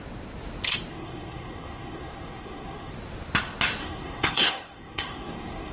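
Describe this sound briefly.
Shotgun fired at flying doves.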